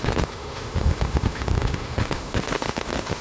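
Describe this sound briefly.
Bicycle rattling and its tyres rolling over a rough, uneven path.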